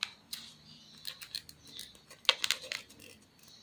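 Tailor's chalk drawing a marking line on a fabric face mask, with the fabric handled between strokes: faint, scattered short scratches, most of them in a cluster about two and a half seconds in.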